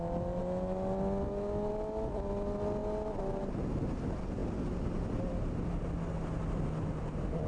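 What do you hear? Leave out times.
2007 Suzuki GSX-R600 K7 inline-four engine with an aftermarket exhaust, heard from the rider's helmet on the move.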